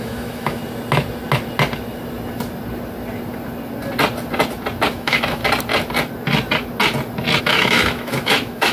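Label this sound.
clicking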